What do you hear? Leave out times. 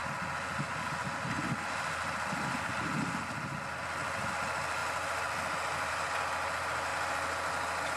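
New Holland TS115 tractor engine running steadily under load while driving a power harrow through the soil, growing gradually louder as it approaches.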